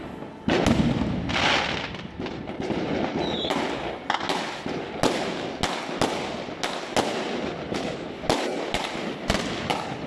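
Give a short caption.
Many fireworks going off at once.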